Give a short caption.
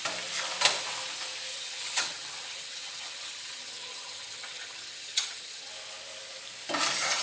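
Crab legs sizzling in melted butter in an aluminium skillet, the sizzle slowly dying down as the burner has just been turned off. Metal tongs click against the pan now and then as the legs are turned and lifted.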